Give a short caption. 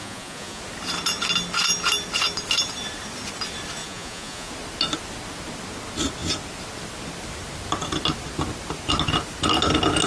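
Scattered metallic clinks and clicks of old electric radiator heater parts being handled and fitted together: a cast-iron base, a copper reflector bowl and small metal fittings.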